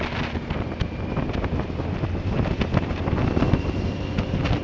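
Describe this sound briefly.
Wind rushing over an action camera's microphone on a moving 2005 BMW K1200S, with the bike's inline-four engine running steadily underneath and faint whining tones that rise and fall with its speed.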